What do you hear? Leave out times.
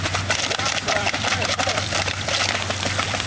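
Rapid, irregular popping of the BB cannons firing from remote-control model warships in a close battle, over a steady low hum.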